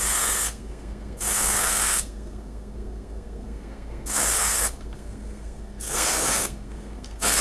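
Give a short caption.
Airbrush spraying acrylic paint in short hissing bursts, one trigger pull after another with brief pauses between.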